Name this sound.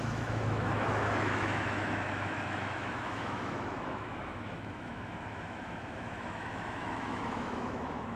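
steam train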